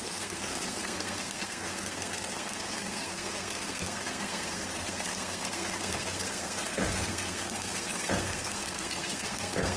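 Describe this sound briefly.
Marinated chicken sizzling as it is fried down in oil and spices in a pan, with a spatula knocking against the pan now and then.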